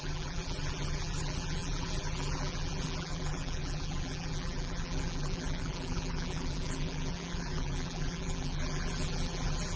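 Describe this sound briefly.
Loud, unchanging hiss and electrical hum of a blank archive soundtrack, with no other sound in it.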